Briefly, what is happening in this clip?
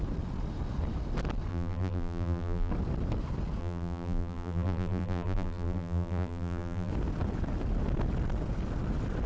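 Motorcycle engine running as the bike rides along a road.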